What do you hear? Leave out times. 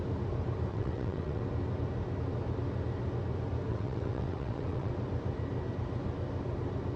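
Steady low drone of a running engine, unchanging throughout.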